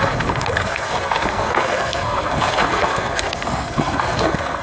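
Water lapping against shore rocks, with wind on the microphone and a few short sharp clicks.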